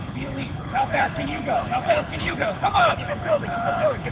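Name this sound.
crowd voices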